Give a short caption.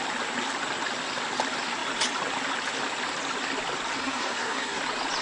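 Steady rushing of a forest stream.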